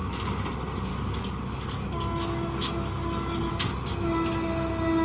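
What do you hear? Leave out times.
Kuldeep combine harvester running steadily while harvesting wheat: its engine and threshing machinery make a continuous mechanical noise with scattered clicks.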